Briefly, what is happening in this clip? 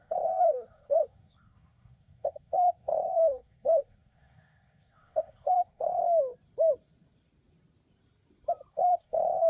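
Spotted dove cooing.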